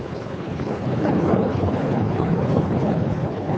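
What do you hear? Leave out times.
Street crowd hubbub at a theatre entrance.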